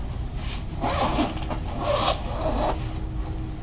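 About four short rasping strokes of handling noise as a card binder is opened and worked, one to three seconds in.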